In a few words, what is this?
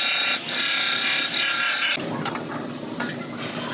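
belt sander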